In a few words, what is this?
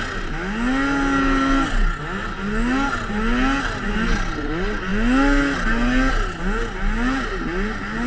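snowmobile engine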